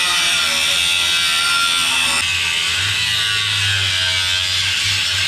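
A small handheld power tool's motor running steadily, taking apart the shipping crate of a skid-steer hydraulic hammer attachment.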